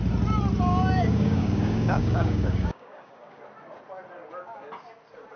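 Coin-operated mechanical horse ride running, a loud low rumble with whoops over it. It cuts off suddenly about two and a half seconds in, and quieter chatter follows.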